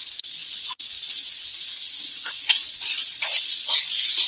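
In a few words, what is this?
frying onions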